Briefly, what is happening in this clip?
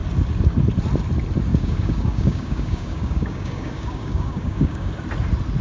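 Wind buffeting the microphone over a low, uneven rumble from the schooner yacht America as it motors away under engine with its sails furled.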